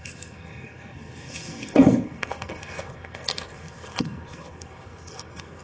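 A pink plastic-shelled steel food container knocks down on the floor about one and a half seconds in with a sharp, briefly ringing thud. Two lighter knocks and a few light taps follow as a toddler handles and tips it.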